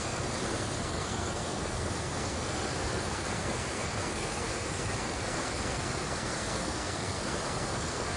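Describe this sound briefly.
Whitewater waterfall and rapids rushing over rock: a loud, steady rush of water.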